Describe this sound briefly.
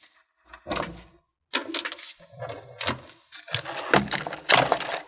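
Small magnetic metal balls clicking and clacking together as sections are pressed and snapped onto a model, in scattered sharp clicks with short rattles.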